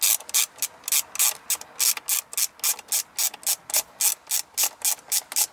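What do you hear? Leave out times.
Hand socket ratchet with a Torx T-30 bit clicking as it backs out a screw at the back of a steering wheel hub.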